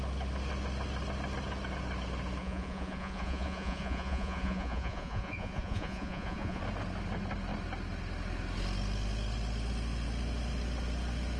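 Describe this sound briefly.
Caterpillar D4H crawler dozer's diesel engine running steadily while the dozer works the dirt.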